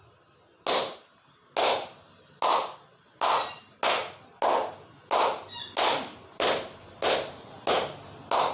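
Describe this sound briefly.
A barber's hands slapping rhythmically in a percussive massage.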